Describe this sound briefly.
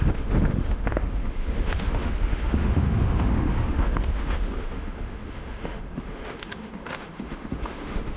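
Downhill mountain bike rolling fast over a dirt trail with roots and rocks: steady rush of wind on the microphone and tyre rumble, scattered knocks and rattles as the bike hits roots.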